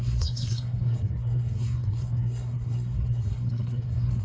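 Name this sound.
songbird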